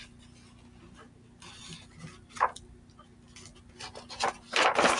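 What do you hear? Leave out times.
Pages of a picture book being handled and turned: scattered soft taps and paper rustles.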